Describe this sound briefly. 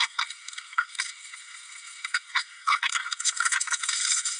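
Workshop handling noises: a run of short clicks, scrapes and rustles from hands, a rag and a paper towel around a greased wheel hub.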